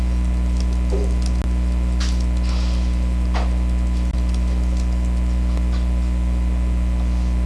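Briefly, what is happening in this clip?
Steady low hum with a few scattered computer keyboard key clicks as an email is typed.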